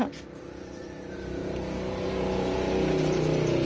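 A motor vehicle's engine running, its steady hum growing louder over about three seconds as it draws near, then cut off abruptly.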